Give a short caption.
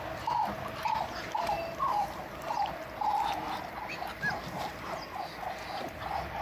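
Muscovy ducks calling.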